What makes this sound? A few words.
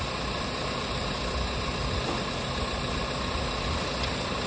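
grape harvester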